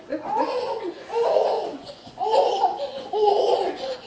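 A toddler laughing in a string of short, repeated bursts, each a second or less apart.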